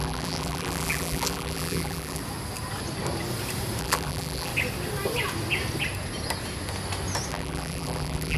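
Birds chirping on and off over a steady high-pitched insect whine, with a few sharp clicks of metal tongs against a wire grill as fish are set down on it.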